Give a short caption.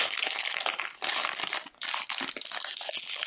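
A cardboard hockey-card hobby box being handled and opened, with scattered scratches and taps.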